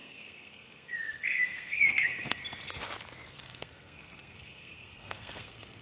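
Forest ambience: a bird gives a loud chirping call with quick pitch glides about half a second in, followed by a few short, scattered crackles and snaps from the forest floor.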